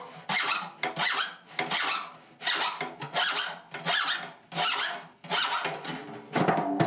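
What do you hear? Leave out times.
Drumhead rubbed and scraped as free-improvised percussion.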